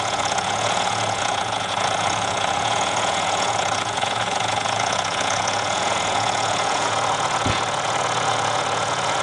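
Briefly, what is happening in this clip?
1930s Bowman Seahawk toy steam boat's twin-cylinder steam engine running steadily and fast out of the water, a rapid, even clatter, with steam hissing from its leaking safety valve.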